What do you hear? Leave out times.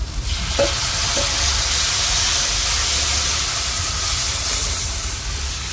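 Gram-flour kadhi batter poured into a hot kadai of fried onion, chilli and garlic masala, sizzling as it hits the pan.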